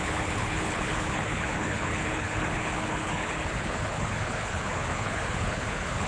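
Steady, even rushing background noise with a faint low hum, the ambience of a bus depot with coaches standing about. There are no distinct knocks or events, and the high hiss shifts slightly about a second in.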